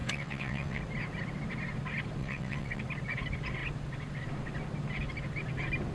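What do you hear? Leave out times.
A flock of common redshanks calling.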